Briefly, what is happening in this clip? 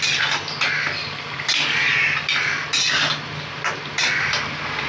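Steel spatula scraping and clinking against the sides and bottom of a steel kadai as thick goat trotter curry is stirred: about a dozen irregular sharp scrapes and knocks.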